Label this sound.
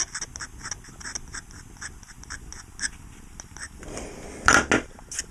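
scratching tool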